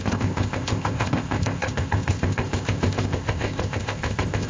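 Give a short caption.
A boat engine running steadily.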